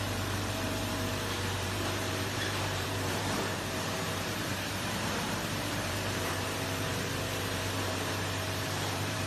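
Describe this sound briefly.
QD-600S copper wire granulator line running: a loud, steady mechanical noise with a strong low hum.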